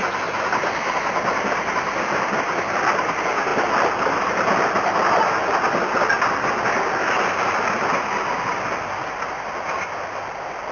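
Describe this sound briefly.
Narrow-gauge (750 mm) steam locomotive working a train, its exhaust beats and the running gear and coaches rattling.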